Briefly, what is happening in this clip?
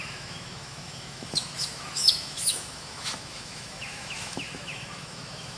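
Outdoor ambience: a steady high insect drone over a low hum.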